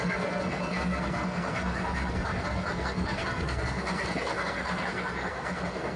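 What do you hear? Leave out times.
A train running steadily, with a low hum under a continuous hiss and noise and no clear beat.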